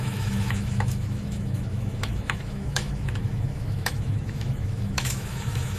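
Onkyo cassette deck's transport mechanism clicking: a series of sharp clicks at irregular intervals as the tape is wound forward and then rewound, over a low steady hum.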